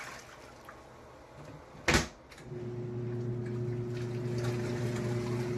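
Giantex portable twin-tub washing machine in its wash cycle: the wash motor's hum has just stopped and water sloshes in the tub. A single sharp knock comes about two seconds in, and a little later the motor's steady hum starts up again with the water churning.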